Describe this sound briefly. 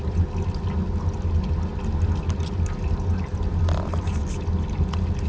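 Eheim Compact 600 submersible pump running under water in a bucket, a steady low hum, with the sound of water pouring and trickling as it circulates through the hose.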